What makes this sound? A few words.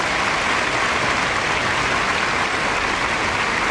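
applause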